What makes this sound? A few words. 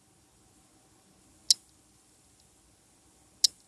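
click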